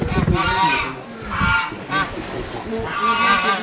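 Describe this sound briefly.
Repeated honking bird calls in several short bursts.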